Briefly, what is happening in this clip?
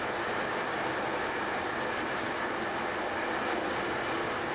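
Electric commuter train running at speed. A steady, even rumble of wheels on rail, heard from the rear cab.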